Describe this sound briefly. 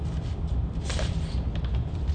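A stereo switched to its phono input with no record playing, giving a steady low hum. Clicks, knocks and a few short scraping noises come from a turntable being handled.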